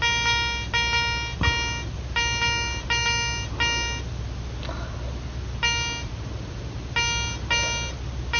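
Garrett Ace 300 metal detector beeping as a Spanish silver 2 reales coin is swept back and forth past its search coil in an air test. It gives about a dozen short beeps, all at one pitch, in quick runs, with a pause of about a second and a half just past the middle.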